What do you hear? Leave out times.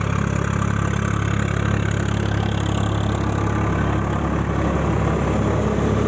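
Swaraj 744 FE tractor's three-cylinder diesel engine running steadily under load, driving a rotary tiller through wet mud.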